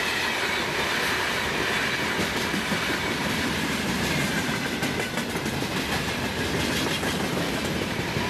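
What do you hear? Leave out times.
A train running past close by for the whole stretch, its wheels clattering over the rail joints, with steady whining tones over the rumble.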